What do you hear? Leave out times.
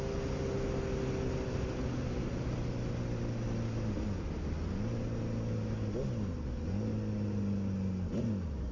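Onboard sound of a Suzuki Hayabusa's inline-four engine under way, with wind rush. The revs dip and recover several times.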